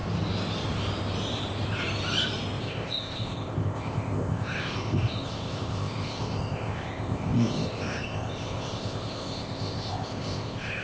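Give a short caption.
Garden ambience: many birds chirping and calling over a steady low hum.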